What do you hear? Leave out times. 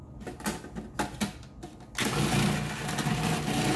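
Food processor with a shredding disc running through a block of cheese, with clicks and knocks from its plastic bowl and feed-tube parts.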